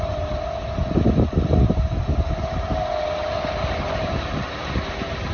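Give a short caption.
Scania R 500 truck's V8 diesel engine idling, heard from alongside its trailer: a steady hum over a low rumble.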